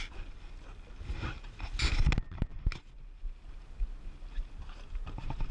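Wind and clothing rubbing over a body-worn action camera's microphone, rustling and rumbling, with a loud thump about two seconds in and two sharp knocks just after it.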